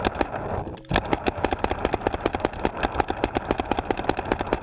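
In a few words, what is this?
paintball marker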